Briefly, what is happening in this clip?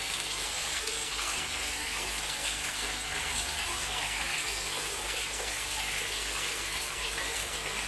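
Steady running water splashing into standing water, an even, unbroken sound.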